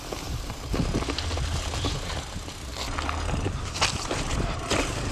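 Mountain bike ridden over bumpy grass, heard through a GoPro Hero 8's microphone: a heavy low rumble with knocks and rattles from the bike as it goes over bumps, the sharpest about four seconds in.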